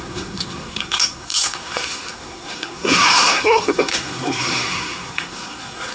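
A nacho cheese Pringles crisp being bitten and chewed: several sharp crunches. A short burst of voice and noise comes about halfway through.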